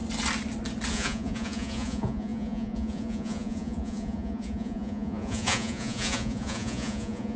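Short rustling crinkles from a pack of sliced cheese being handled and the slices pulled apart, a few times, over a steady low hum.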